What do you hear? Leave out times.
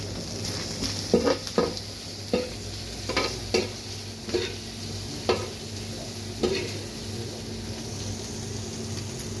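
Shredded beef for tantuni sizzling in oil in the well of a large steel pan, with a metal utensil scraping and clinking against the steel at irregular moments. A steady low hum runs underneath.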